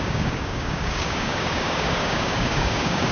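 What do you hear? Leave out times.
Ocean surf breaking and washing against a rock ledge, a steady rushing noise, with wind buffeting the microphone.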